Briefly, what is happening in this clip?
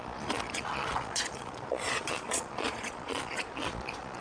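People chewing and crunching Korean side dishes such as kimchi and pickles.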